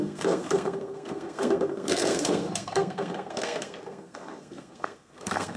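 Plastic parts bags and a clear Lexan body shell crinkling and crackling as they are handled. There is a brief lull about five seconds in, then a bag rustles again.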